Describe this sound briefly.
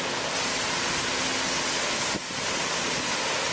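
Steady, even rush of ocean surf.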